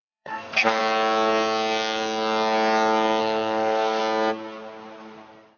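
Boat horn sounding one long, steady blast. It comes in about half a second in, holds for about four seconds, then fades out over about a second.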